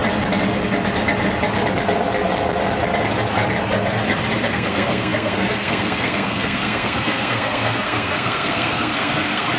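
Freshly installed Chevy 355 small-block V8 idling steadily on its first run.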